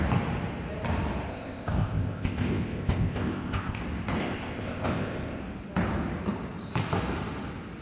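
Basketball dribbled on a hardwood gym floor, bouncing about every half second to second with an echo from the hall, mixed with short high squeaks of sneakers on the court.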